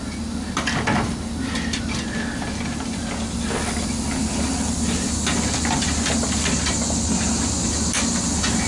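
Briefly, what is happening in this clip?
Sharp clicks and snips of wire cutters cutting cords on a CRT monitor's circuit board, with small handling rattles.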